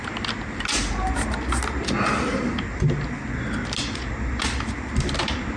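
Rubber bands being stretched and let snap against the back of a Samsung Galaxy A52s phone while it is being strapped up. The snaps are faint and sharp, and there are a handful of them, spread irregularly.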